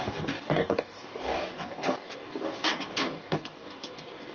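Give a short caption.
Kitchen cooking sounds: clicks and knocks of dishes, containers and utensils.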